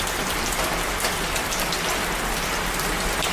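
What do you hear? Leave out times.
Steady rain: an even hiss of falling rain, dotted with many small, sharp drop ticks, over a steady low rumble.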